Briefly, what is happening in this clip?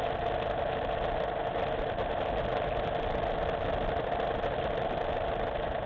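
Motorcycle engine running steadily while the bike cruises along, heard from a bike-mounted camera, with a steady hum and no gear changes or revving.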